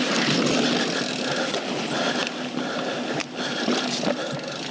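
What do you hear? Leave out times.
YT Jeffsy full-suspension mountain bike ridden fast over dirt singletrack: a continuous rolling rumble of knobby tyres on dirt and roots, with wind rushing over the camera microphone. A few sharp knocks and rattles come from the bike hitting bumps and rocks.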